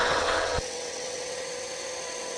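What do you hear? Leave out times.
Electric 450-size RC scale Bell 206 Jet Ranger helicopter (Align T-Rex 450 mechanics) flying.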